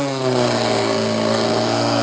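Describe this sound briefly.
Portable fire pump's engine running hard as it pumps water into the hose lines.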